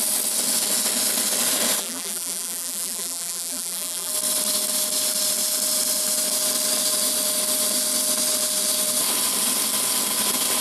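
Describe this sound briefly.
Continuous abrasive rubbing and rasping, a file or sandpaper being worked back and forth over a workpiece, in several stretches that change in tone and loudness.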